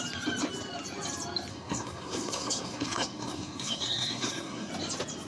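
Soft, irregular pats, squelches and small clicks of hands pressing and pinching wet cement-soaked cloth into folds, with one sharper click a little over two and a half seconds in.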